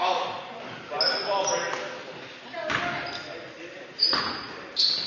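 Basketball game sounds in a gym: a basketball bouncing on the hardwood court, short high squeaks of sneakers, and shouts from players and spectators, all echoing in the hall.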